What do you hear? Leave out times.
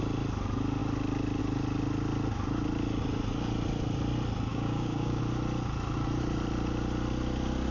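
Husqvarna FE350 dirt bike's single-cylinder four-stroke engine running under way, its note rising and falling with the throttle.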